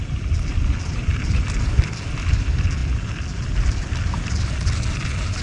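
Wind buffeting the microphone in uneven gusts, with a steady hiss above it.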